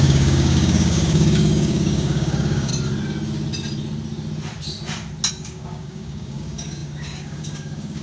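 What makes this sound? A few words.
spoon and plate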